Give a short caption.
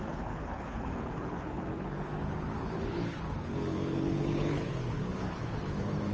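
Cars passing on a city avenue.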